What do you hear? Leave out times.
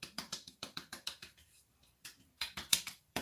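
A hand patting and slapping aftershave splash onto the face and neck.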